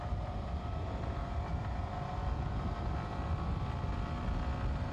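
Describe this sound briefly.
Yamaha R15 V4's 155 cc single-cylinder engine under hard acceleration.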